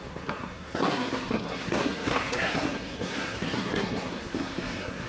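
A racket strikes a tennis ball on a serve about half a second in, followed by several more sharp knocks and footsteps on the court, echoing in an indoor tennis hall.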